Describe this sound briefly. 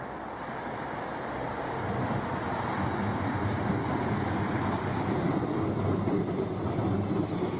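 Siemens Combino Plus low-floor trams running on street track: a steady rumble of wheels on rail.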